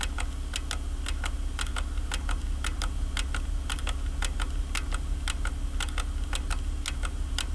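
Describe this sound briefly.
Keys typed on a computer keyboard, a quick irregular patter of clicks, over a steady low hum.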